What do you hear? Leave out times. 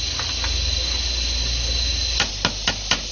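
Sharp knocks of hand-tool strikes on bamboo. A few come in short groups late on.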